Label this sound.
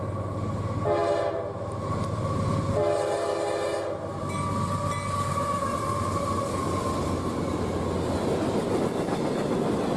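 freight train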